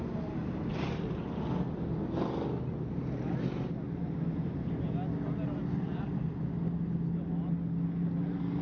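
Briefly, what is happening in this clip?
A field of WISSOTA Street Stock race cars running at low speed under caution, a steady low engine rumble with faint held pitches.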